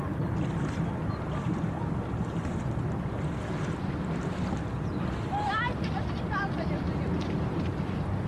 Stroomi Beach Tallinn, seaside
recording from the Sonic Surveys of Tallinn workshop, May 2010
21 May 2010, 15:24